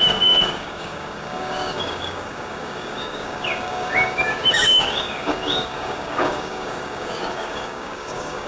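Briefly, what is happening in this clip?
Small forest birds chirping and calling in short, high notes again and again, faint.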